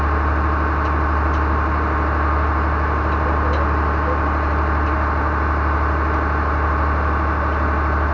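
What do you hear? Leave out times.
A river passenger launch's engine running steadily: an even, low drone that does not change.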